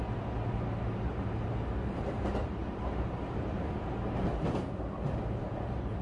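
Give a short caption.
Running sound heard inside a Kintetsu 7000-series electric train car with a Mitsubishi IGBT-VVVF inverter: a loud, steady rumble of wheels and drive gear on the track with a faint steady high tone.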